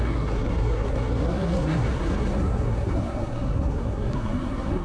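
Motorcycle running on the road, a steady engine-and-road rumble with wind on the microphone.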